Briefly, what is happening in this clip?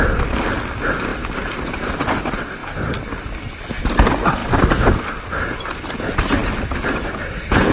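Wind buffeting the helmet camera's microphone with a low rumble as a mountain bike descends a dirt forest trail. Tyres roll over dirt and leaves, and the chain and frame rattle over bumps in frequent short knocks.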